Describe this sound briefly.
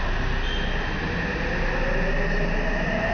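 Electric commuter train pulling out of the platform: its motors give a whine that rises steadily in pitch as it speeds up, over a steady rumble of the train moving.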